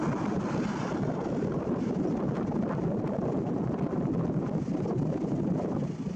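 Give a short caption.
Wind buffeting the microphone.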